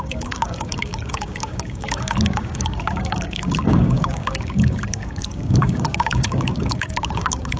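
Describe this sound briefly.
Shallow water flowing and trickling over stones, a dense, steady patter of small splashes with a few deeper gurgles now and then.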